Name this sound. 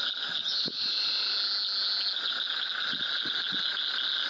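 frog chorus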